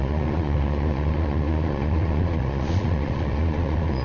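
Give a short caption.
Cummins ISL9 diesel engine of a NABI 416.15 transit bus heard from inside the cabin, running with a steady low drone. A few sharp rattles come through.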